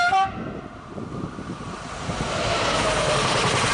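An AGC regional train's two-tone horn steps from one note to the other and cuts off about half a second in. The train then draws near and passes close by, its running rumble of engine and wheels on the rails growing steadily louder.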